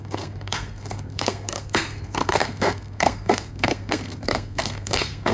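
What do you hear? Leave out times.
Scissors snipping into a hard plastic blister pack.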